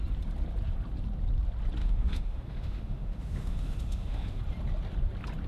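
Low, steady rumble of wind buffeting the microphone mixed with the boat's outboard motor, which is backing the boat down on a hooked halibut. A couple of short clicks come about two seconds in and again near the end.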